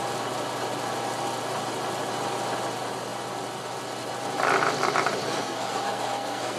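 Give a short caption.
Milling machine running.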